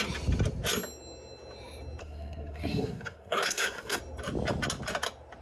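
Irregular clicks, taps and knocks of objects being handled and moved around, in clusters, with a brief faint metallic ring after a knock about half a second in.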